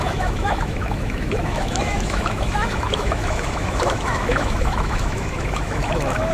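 Shallow river water lapping and trickling close to the microphone, a steady wash with small splashy ticks.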